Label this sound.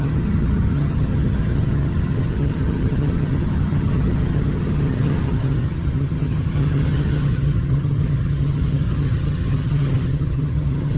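motorcycle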